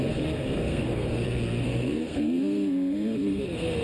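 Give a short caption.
Motocross dirt bike engine under way on a dirt track, its revs climbing and dropping several times as the rider works the throttle.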